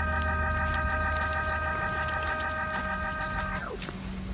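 Cicadas droning in a steady, high-pitched buzz. Underneath, a steady low hum made of several even tones dies away with a slight drop in pitch about four seconds in.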